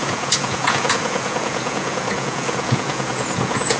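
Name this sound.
keyboard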